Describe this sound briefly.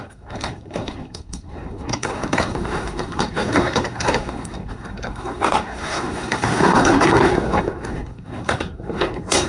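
Scattered clicks and knocks of small plastic toy pieces being handled.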